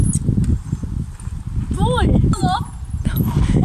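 Wind buffeting the phone's microphone in a steady low rumble, with a brief high-pitched voice calling out about two seconds in.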